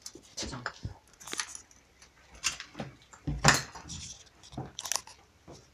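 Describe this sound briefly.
Handling noise of a hand-held camera being passed through and carried, with scuffing footsteps on a gritty, debris-strewn floor: irregular clicks, scrapes and knocks.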